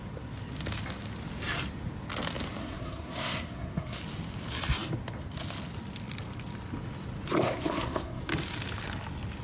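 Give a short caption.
Hands kneading and stretching a large batch of bubbly clear slime in a plastic tub: irregular wet crackling and popping, with several louder bursts.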